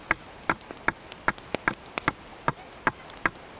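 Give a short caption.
Small hatchet chopping and shaving down a wooden bow stave held upright.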